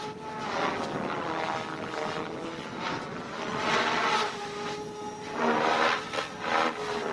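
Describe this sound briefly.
Electric Goblin Urukay RC helicopter in flight: a steady whine from the motor and main rotor, with the swish of the blades.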